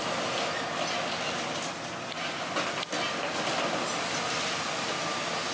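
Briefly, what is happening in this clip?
Long-reach demolition excavator at work: its engine and hydraulics run steadily with a whine, over the crunching and grinding of concrete being pulled down, with sharp knocks now and then.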